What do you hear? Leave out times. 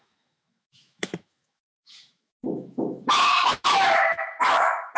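A dog barking.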